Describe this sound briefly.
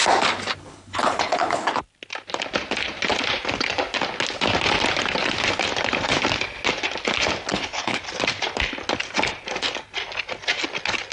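Soldiers' boots tramping on a stone floor: a dense run of quick footfalls and knocks.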